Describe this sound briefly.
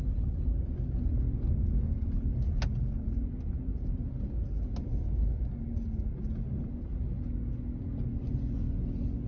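Car driving slowly over a freshly laid gravel road that is not yet packed down, heard from inside the cabin: a steady low rumble of engine and tyres with a wavering engine hum and scattered clicks and knocks.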